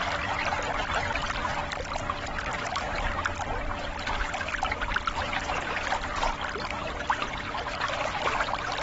Edersee, Fahrt mit einem Elektroboot
Germany, 7 August 2010